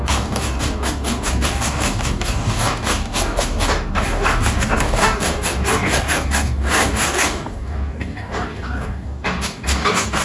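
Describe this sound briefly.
Wide, stiff paintbrush dry-brushing nearly dry white acrylic paint over a rough, painted polystyrene model tower: quick scratchy back-and-forth bristle strokes.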